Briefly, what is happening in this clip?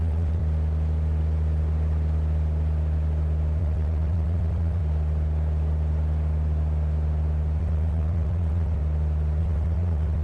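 A passenger boat's engine running steadily at cruising speed, a constant loud drone, with water rushing past the hull.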